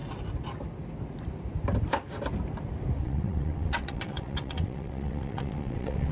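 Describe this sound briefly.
Steady low rumble of the boat underway with wind on the microphone, broken by scattered sharp clicks and knocks as surf fins are pushed into the fin boxes of a twin-fin surfboard.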